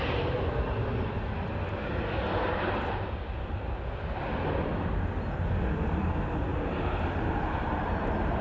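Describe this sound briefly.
Twin turbofans of an Airnorth Embraer E-Jet at take-off power during its take-off roll.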